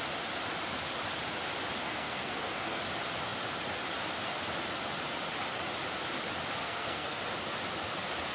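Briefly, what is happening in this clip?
Rocky mountain stream pouring over boulders in small cascades: a steady, unbroken rush of water.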